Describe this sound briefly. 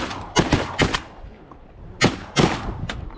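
A volley of shotgun fire from several duck hunters shooting at passing ducks.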